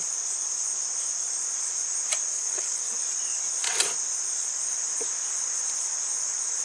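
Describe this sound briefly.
A chorus of singing insects makes a steady high-pitched drone throughout, with a scatter of short knocks and clicks from wooden hive parts, bricks and a metal hive tool being handled.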